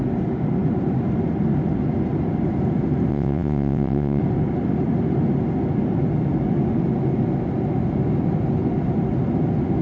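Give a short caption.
Steady in-flight cabin noise of a jet airliner: engines and rushing air heard through the fuselage from a window seat, an even low rush with a low hum underneath.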